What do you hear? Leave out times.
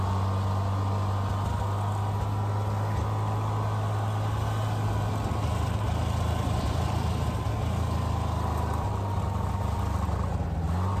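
Snowmobile engine running steadily while under way, towing a loaded passenger sled over snow, with a thin whine above the engine note.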